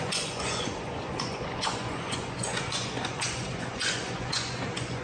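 A man eating at the table: a string of short, sharp clicks, roughly two a second, from chewing and chopsticks working in the pot and bowl, over a faint steady hum.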